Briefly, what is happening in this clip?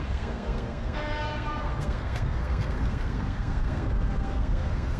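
Wind buffeting the microphone in a steady low rumble.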